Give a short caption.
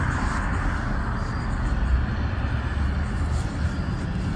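A car passing along the street.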